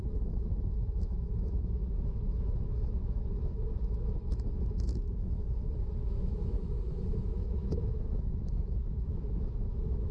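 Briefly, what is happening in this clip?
Steady heavy wind rumble buffeting an action camera's microphone on a road bike riding at about 25 mph, with a few short sharp clicks scattered through it.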